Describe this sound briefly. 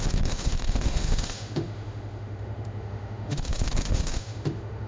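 MIG welder tack-welding a galvanised steel strip.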